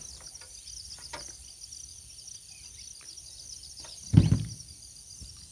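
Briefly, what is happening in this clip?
Hands handling stiff insulated wire and a plastic MCB distribution board: soft rustles and a few small clicks and knocks.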